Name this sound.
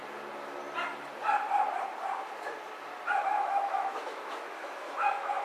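dog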